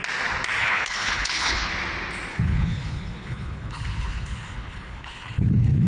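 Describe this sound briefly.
Scattered sharp taps of table tennis balls in a sports hall.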